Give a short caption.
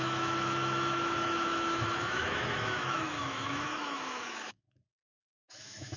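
Corded electric drill running steadily as a small bit bores a hole into a piece of tree branch, its pitch wavering shortly before it stops. After a brief pause and a short burst, a small cordless screwdriver runs with a string of clicks, driving a screw into the wood.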